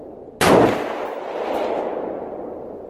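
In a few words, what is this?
rifle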